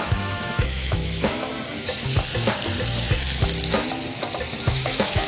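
Hot butter and oil foaming in a stainless steel frying pan, then a strong sizzle about one and a half seconds in as seasoned chicken breasts go into the fat, frying steadily and growing a little louder.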